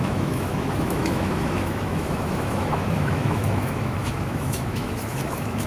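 A steady low hum fills the background, with faint scattered clicks from eating by hand: fingers picking through vegetable salad in a plastic bowl and chewing.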